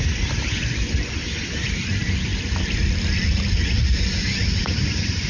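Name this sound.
golf putt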